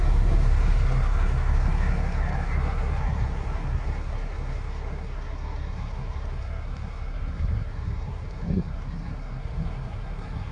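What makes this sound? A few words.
truck engine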